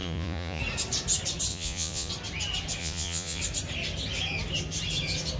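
A flock of budgerigars chattering, with runs of rapid high chirps about half a second in and again near the end.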